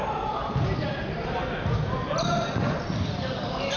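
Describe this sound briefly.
A basketball bouncing repeatedly on a hardwood court, among players' voices, with the echo of a large sports hall.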